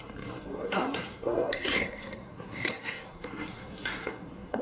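A glass cookie jar and its lid being handled on a table: a few clinks and knocks with rustling between them, the sharpest knocks a little before three seconds and near the end.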